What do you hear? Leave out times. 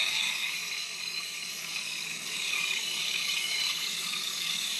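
Glass pieces ground on a spinning electroplated diamond disc.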